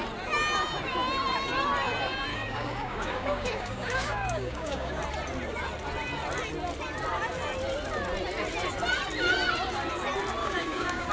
Reading, Primary school.
End of school day. Parents and children in playground.
Reading, UK, 4 March 2011, 15:13